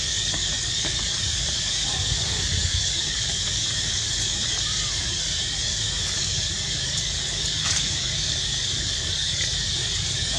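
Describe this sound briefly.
Steady high-pitched drone of an insect chorus, with a low rumble underneath and a few faint clicks and short squeaks.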